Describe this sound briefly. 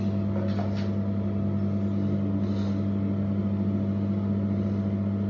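A steady low electrical hum, like a small motor or fan running, with a few faint clicks and rustles of hair being handled and pinned.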